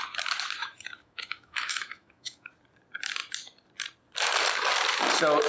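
Clear plastic zip-top bag crinkling and rustling as it is picked up and handled, in scattered short bursts, then a denser, louder spell of crinkling near the end.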